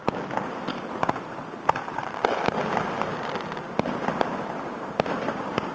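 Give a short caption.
Aerial fireworks display heard from about a quarter mile away: repeated bangs of shells bursting, with stretches of dense crackling.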